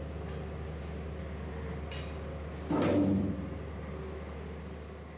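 A steady low hum with one sudden loud knock about two and a half seconds in that dies away over about half a second, preceded by a brief hiss.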